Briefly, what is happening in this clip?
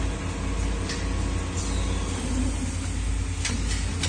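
Automated production machinery: a steady low electric hum with scattered light pneumatic clicks.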